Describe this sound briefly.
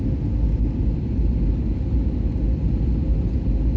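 Steady cabin noise inside an Airbus A320 descending on approach: engine and airflow rumble heavy in the low end.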